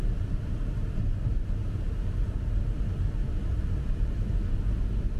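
Steady low rumble of road and wind noise inside a car cabin at highway speed.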